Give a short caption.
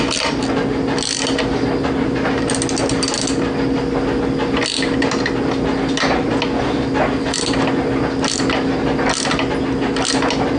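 Hand ratchet wrench clicking as a bolt on a turbocharger's housing clamp is snugged down, first in quick runs of strokes.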